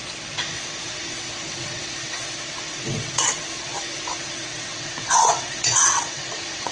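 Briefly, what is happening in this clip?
A metal spoon clinking against a bowl and pan while working wheat flour, in a few sharp clinks.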